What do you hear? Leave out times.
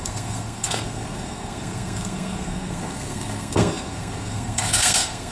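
Kitchenware being handled and set down.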